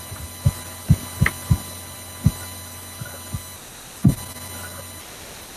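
Irregular dull low thumps, about eight of them, the loudest about four seconds in, over a steady low hum that stops shortly after five seconds.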